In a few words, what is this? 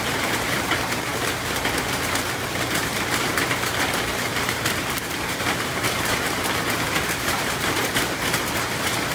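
rain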